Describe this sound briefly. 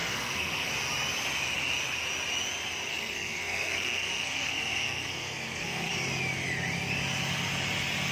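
Electric car polisher running with a high whine that wavers in pitch.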